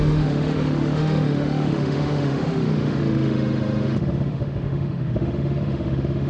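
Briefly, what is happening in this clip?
Polaris RZR 1000 side-by-side's parallel-twin engine running at steady, moderate revs as it drives through mud and slush.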